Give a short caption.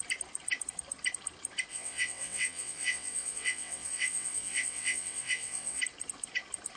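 Meadow insects chirping.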